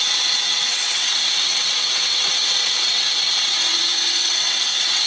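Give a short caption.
CNC lathe with a live-tooling milling cutter machining hex flats on a brass part: a steady high-pitched cutting and spindle whine.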